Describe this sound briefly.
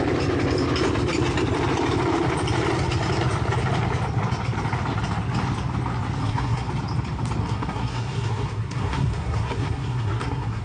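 A steady low engine drone.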